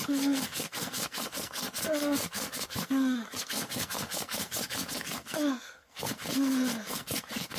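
A woman moaning in distress: about seven short cries, each falling in pitch, over a rapid crackle.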